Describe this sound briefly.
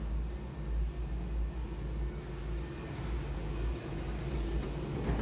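Steady mechanical rumble and hum of a cable car running through its station, heard from inside the gondola cabin.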